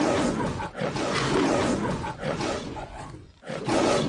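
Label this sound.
roar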